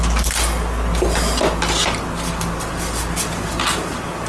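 Kitchen knife cutting the leaves and stalks off a head of raw cauliflower on a wooden board: about five short, crisp crunching snaps, over a low steady hum.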